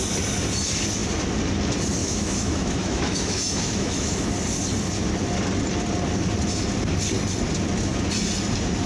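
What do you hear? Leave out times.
Steady running noise inside the cab of a Hitachi PHA-20 diesel-electric locomotive under way: engine drone with the rumble of wheels on the rails.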